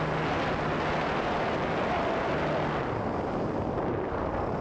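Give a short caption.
Wind rushing over a wingtip-mounted camera on a radio-controlled plane in flight, with the plane's supercharged YS 115 four-stroke glow engine running underneath as a faint steady note.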